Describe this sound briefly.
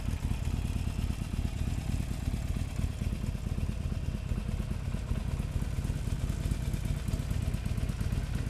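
A 2021 Harley-Davidson Sportster Iron 1200's air-cooled 1200 cc V-twin engine idling steadily through its stock exhaust.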